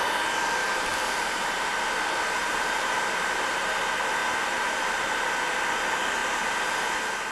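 Cooling fans of a custom-built pfSense router running steadily: an even whirring rush with a thin high whine held on one pitch. It grows a little louder about half a second in and fades out near the end.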